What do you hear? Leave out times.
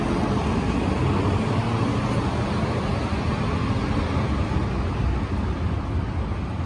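City bus engine running close by with a low rumble.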